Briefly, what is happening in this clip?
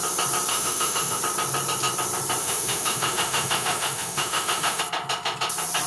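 Gravity-feed paint spray gun hissing as it sprays a van's body panel.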